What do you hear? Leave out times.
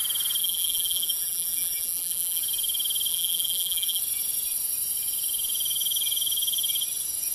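High steady insect chorus.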